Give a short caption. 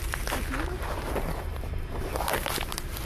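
Paper and plastic toy packaging handled and unfolded, giving a few short crackles and clicks, over the steady low rumble of a car's cabin.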